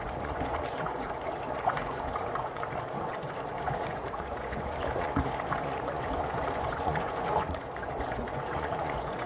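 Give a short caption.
A steady rushing, watery noise with faint scattered ticks throughout.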